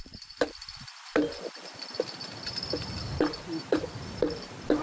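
A series of about seven sharp knocks, irregularly spaced half a second to a second apart, over a faint steady high-pitched buzz.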